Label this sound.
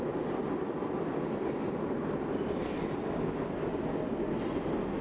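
subway train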